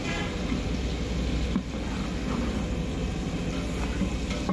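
Steady roar of a gas burner firing under a large aluminium pot of oil and sliced onions. A sharp knock about two seconds in, and more knocks near the end as a long iron ladle starts stirring the onions.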